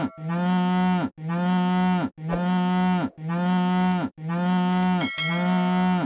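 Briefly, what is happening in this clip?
Cow mooing.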